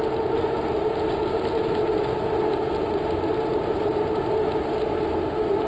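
A motor vehicle's engine running steadily: an even, unchanging drone.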